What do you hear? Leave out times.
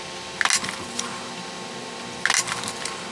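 Rotary hand hole punch snapping through embroidered vinyl to make rivet holes.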